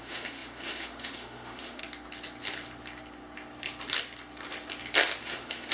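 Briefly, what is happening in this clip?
Crinkling and crackling of plastic packaging as fingers pick at and peel the wrapping on a small eye gel container.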